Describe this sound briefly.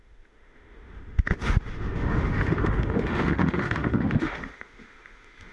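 A person jumps from a sea cliff into the sea.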